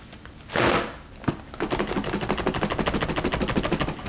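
Small handheld battery fan running with a fast, even ticking that starts a little under two seconds in. About a second in there is a single sharp burst of noise.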